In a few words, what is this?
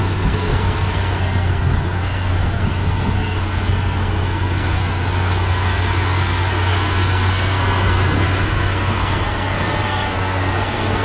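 diesel engine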